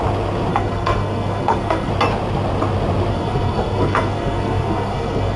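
Spatula stirring frying onion-tomato masala in a non-stick kadhai, tapping and scraping against the pan in irregular sharp clicks over a steady sizzle.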